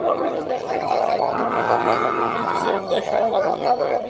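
A cow moos once, one call of about a second and a half that rises slightly in pitch and then falls, with people's voices around it.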